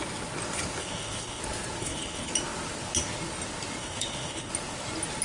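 A handful of faint, sharp ticks over quiet room tone, the loudest a little over two and a half seconds in, from hands and a bobbin winding floss around a jig hook held in a fly-tying vise.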